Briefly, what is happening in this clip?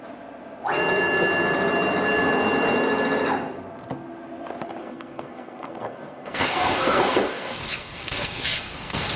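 CNC plasma cutting table at work.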